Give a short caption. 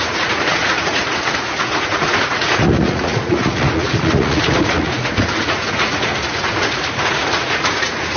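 Heavy rain mixed with hail falling steadily, a dense patter of many small hits.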